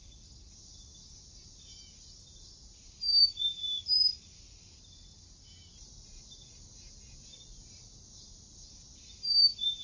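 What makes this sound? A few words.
songbird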